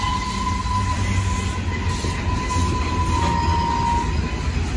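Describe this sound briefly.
An Aurizon diesel freight locomotive and a long rake of coal hopper wagons roll past.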